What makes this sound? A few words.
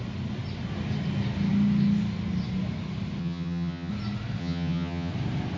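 background rumble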